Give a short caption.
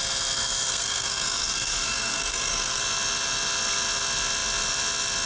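Small liquid-circulation pump running steadily, pushing water and air bubbles through a tank holding an ultrasonic transducer. It gives a steady motor hum with several high steady tones, and faint high whines that slowly rise and fall.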